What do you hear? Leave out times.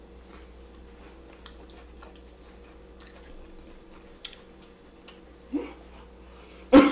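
A person chewing a mouthful of deep-fried king crab, with soft, faint mouth and crunch clicks.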